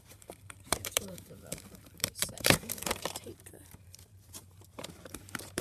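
Velcro fastener on a homemade foam-board doll fridge door ripping apart as the door is pulled open, with a series of sharp crackling rips and handling clicks, loudest near the middle.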